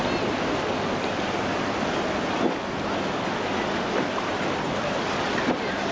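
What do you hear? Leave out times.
Rushing waves and wind noise on the microphone, with a center-console boat's Suzuki 150 hp outboard motor running steadily as it crosses choppy inlet water.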